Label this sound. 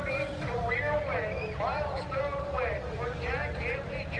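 race car engine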